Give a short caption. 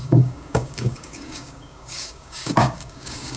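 Small metal tools and parts being handled and set down on a work surface.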